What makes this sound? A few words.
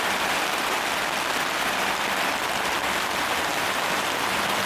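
rain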